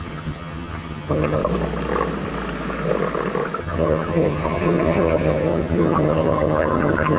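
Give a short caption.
Underwater sound heard through a submerged camera.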